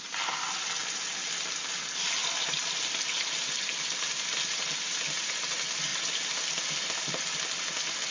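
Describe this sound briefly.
Raw chicken pieces sizzling in hot oil as they are laid one by one into a nonstick wok of frying onions.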